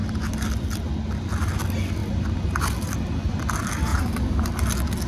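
Metal spoon stirring and scraping a mix of powdered sugar and baking soda inside a small paper cup: a steady run of soft gritty scrapes, with a couple of sharper clicks about two and a half and three and a half seconds in.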